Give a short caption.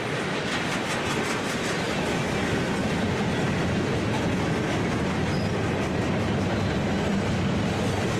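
Freight train's gondola cars rolling past, their wheels clattering steadily over the rails.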